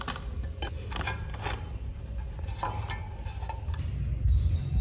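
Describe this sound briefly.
Scattered light clicks and taps of a small black model excavator bucket being handled and fitted onto the wooden boom arm.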